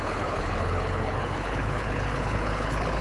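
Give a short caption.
Scania truck pulling a grain trailer moving off and driving past.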